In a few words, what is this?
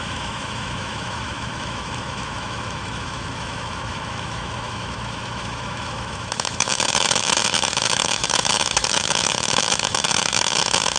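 fireworks fountain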